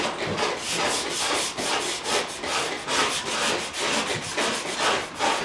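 Scraping and rubbing over a textured painted panel, a tool or abrasive worked back and forth in quick repeated strokes.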